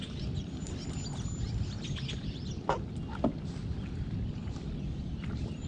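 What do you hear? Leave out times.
Outdoor lake ambience: a steady low background rumble.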